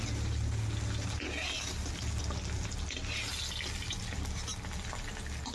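Fish pieces sizzling in hot mustard oil in a wide metal kadai, with a metal spatula scraping and clicking against the pan a few times as the fried pieces are lifted out.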